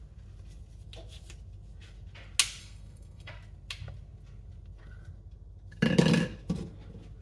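Chestnuts being scored with a small paring knife: the blade cutting into the hard shells, with scattered clicks and knocks as nuts are picked up and set down. A sharp click a little past two seconds in is the loudest, and a longer, noisier cut of about a second comes near six seconds in.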